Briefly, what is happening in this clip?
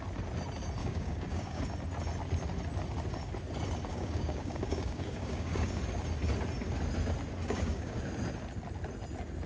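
Many horses' hooves clip-clopping irregularly on a hard surface, over a steady low rumble.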